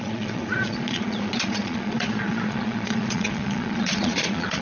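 About five sharp, irregularly spaced clinks and taps at a stainless steel mixing bowl during food prep, over a steady low hum.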